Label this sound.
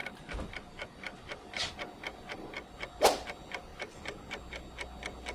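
ticking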